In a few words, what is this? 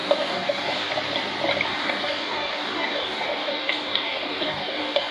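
aquarium water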